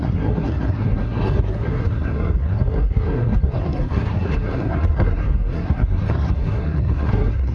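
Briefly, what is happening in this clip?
Container-laden well cars of a freight train rolling past.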